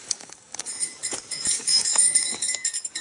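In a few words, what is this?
handsaw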